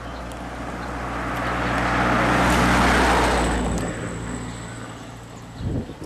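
A motor vehicle passing close by: engine and road noise swell to a peak about two and a half seconds in, then fade away.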